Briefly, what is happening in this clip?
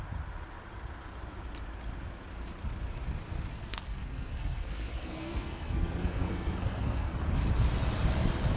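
Road traffic on a wet road with wind buffeting the microphone.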